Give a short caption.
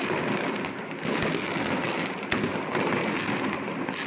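Many fireworks going off all over a city at once: a continuous mass of overlapping bangs and crackling.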